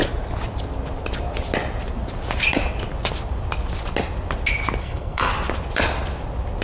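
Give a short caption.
Pickleball paddles hitting a plastic pickleball back and forth in a rally.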